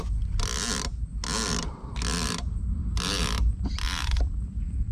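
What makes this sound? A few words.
fishing reel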